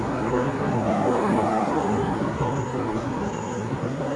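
Steady outdoor background noise with a faint, short, rising high chirp repeating roughly every half second.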